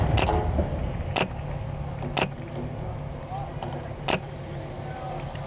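The rumbling tail of a blast dies away, then four sharp single airsoft gun shots about a second apart, the last after a longer gap, over a steady low engine hum.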